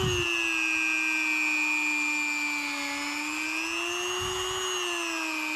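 Dremel rotary tool spinning a fine 320-grit buffing pad inside an aluminium cylinder head's exhaust port: a steady high-pitched motor whine whose pitch wavers a little as the pad works the port. This is the final power-tool polishing stage of porting the head.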